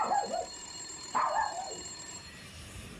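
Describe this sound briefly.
An electric telephone bell rings in three long rings, the last one shortest, while a small dog barks over and over in short, sharp barks. It opens with a couple of heavy low thumps.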